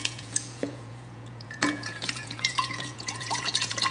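A few light clicks as a powder packet is emptied into a stainless steel water bottle. Then, about one and a half seconds in, water pours from a pitcher into the bottle, splashing and gurgling with short rising tones as it fills.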